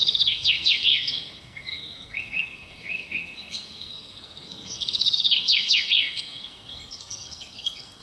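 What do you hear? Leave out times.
Birdsong.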